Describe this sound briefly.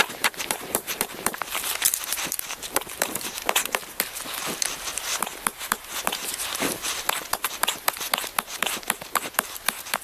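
Axe chopping on wood: rapid, irregular sharp knocks as the points of wooden stakes are hewn on a chopping stump.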